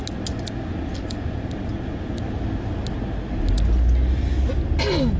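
Car driving along a road, heard from inside the cabin: a steady low rumble of engine and tyres that grows louder about three and a half seconds in. A short rushing sound with a falling tone comes near the end.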